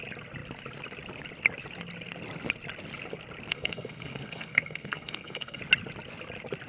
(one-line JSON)
{"title": "Eastman Hall, Ithaca, NY, USA - Stream droplets", "date": "2021-02-17 13:00:00", "description": "Flowing and dripping water caused by snow melt near Eastman Hall, footsteps in the snow and muffled voices can be heard\nRecorded with a hydrophone", "latitude": "42.42", "longitude": "-76.49", "altitude": "278", "timezone": "America/New_York"}